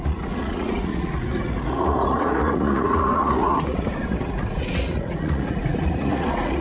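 A wild animal roaring, with a rough, noisy roar that is loudest from about one and a half to three and a half seconds in.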